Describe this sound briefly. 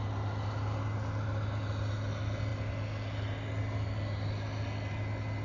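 Case IH combine harvester running under load as it cuts and threshes wheat: a steady, deep engine drone with the continuous rush of the threshing machinery and a faint high whine above it.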